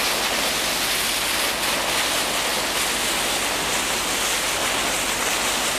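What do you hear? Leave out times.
Steady rushing hiss of sea water churned by a ship's bow cutting through the water, with no break or change.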